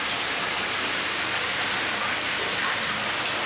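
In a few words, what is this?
hiss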